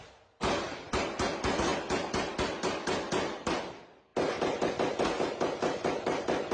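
Rifle gunfire in a large hall: two shots near the start, then rapid shots at about four to five half a second in two long strings, broken by a short pause about three and a half seconds in.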